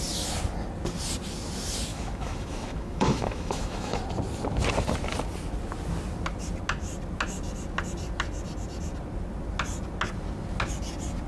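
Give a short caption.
Chalkboard duster rubbing across the board in repeated strokes, wiping off chalk writing.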